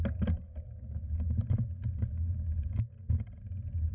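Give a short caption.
Wind buffeting the microphone of a handlebar-mounted camera on a moving bicycle, a steady low rumble.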